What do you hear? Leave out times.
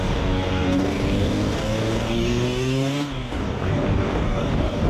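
Dirt bike engine running under way.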